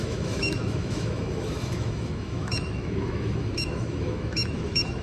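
Keys being pressed on a card payment terminal, each press giving a short high beep. There are about six beeps, spaced unevenly and coming faster near the end, over a steady low background hum.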